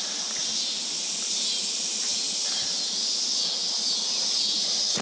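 Steady high-pitched chorus of insects, with one sharp click near the end.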